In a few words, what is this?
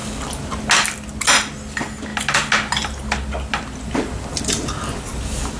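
chopsticks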